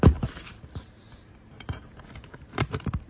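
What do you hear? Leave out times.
Steel pry bar working under asphalt roof shingles to pull a roofing nail.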